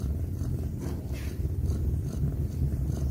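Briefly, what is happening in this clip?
Cat purring steadily while kittens nurse, with several short, high kitten mews.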